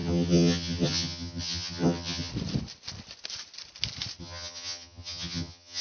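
Footsteps crunching through dry fallen leaves and undergrowth rustling as it brushes past, loudest for the first three seconds, then lighter, scattered steps.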